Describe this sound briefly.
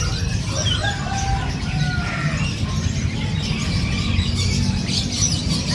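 Many caged birds chirping and twittering at once, a dense mix of short high calls, with a few longer, lower calls that fall in pitch.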